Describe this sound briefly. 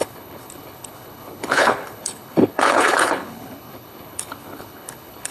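Light clicks and handling noise of small metal parts of a mechanical disc brake caliper being fitted together by hand.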